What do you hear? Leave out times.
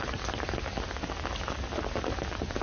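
Steady rain falling, a dense, irregular patter of many drops striking close by.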